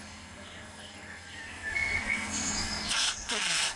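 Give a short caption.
Small birds chirping in a garden over a steady outdoor background.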